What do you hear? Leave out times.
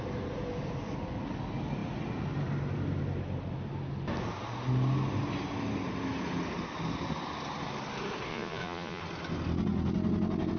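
Classic cars driving past on a city street, engines running over the hiss of traffic.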